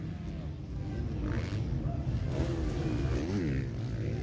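Motocross bikes racing on the track, their engines revving, the pitch rising and falling as they accelerate and pass.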